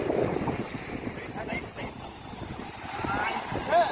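Wind buffeting the microphone over the wash of surf breaking on the beach, with brief voices and a short exclamation near the end.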